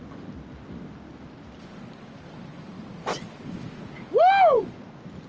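A golf driver striking a ball off the tee: one sharp crack a little past halfway through. About a second later a person lets out a short loud shout that rises and falls in pitch, over a steady hiss of wind.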